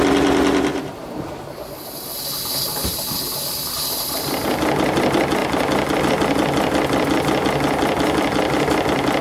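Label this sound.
steam engine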